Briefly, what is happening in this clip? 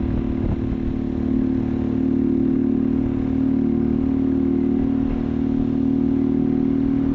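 Scrambler motorcycle's engine running at a steady cruising speed, heard close up from the rider's seat.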